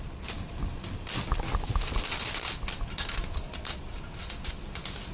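A floppy disk drive's casing being handled while its faceplate is worked loose: irregular small clicks, taps and scraping of plastic and metal, with sharper clicks about a second in and again about three and a half seconds in.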